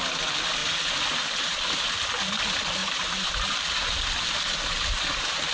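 Steady rushing hiss of running water.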